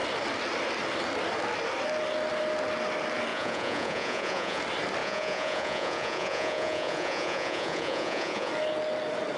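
O gauge model trains running past on the layout track, a steady rumble of wheels under crowd chatter. A single held tone sounds four times, the first and longest starting about one and a half seconds in.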